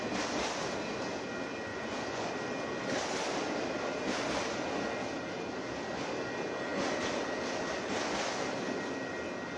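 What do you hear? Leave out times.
Freight cars of a Union Pacific merchandise train rolling steadily past, steel wheels rumbling on the rails.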